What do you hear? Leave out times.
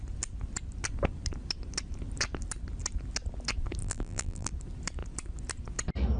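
A cat chewing close to the microphone.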